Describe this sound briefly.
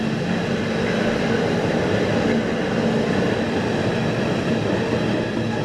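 Freight train of empty double-deck car-transport wagons rolling past close by: a steady rumble and clatter of wheels on the rails, with a steady ringing tone from the wheels.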